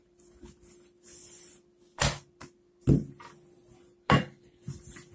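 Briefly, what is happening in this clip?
Wooden rolling pin knocking on a granite countertop while pie dough is rolled out: about six sharp knocks at uneven intervals.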